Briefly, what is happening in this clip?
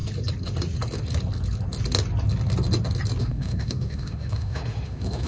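A raccoon's paws working a whole duck egg on concrete pavers: irregular light clicks and taps of shell and claws against the stone, over a low steady rumble.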